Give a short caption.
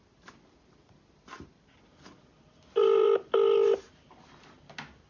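British double-ring ringback tone played through an iPhone's loudspeaker.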